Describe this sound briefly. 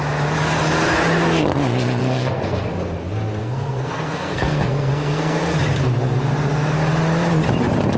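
Mitsubishi Lancer Evolution rally car's turbocharged four-cylinder engine at full throttle, its pitch climbing and dropping through repeated upshifts and downshifts over several passes.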